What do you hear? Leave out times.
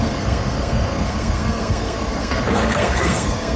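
Kintetsu electric trains coupling: a train creeps up to a standing set over a steady low hum.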